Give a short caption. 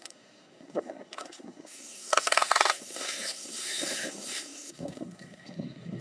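Rubber mallet tapping a large ceramic wall tile into its adhesive bed, with scraping and rubbing as the tile is worked into place.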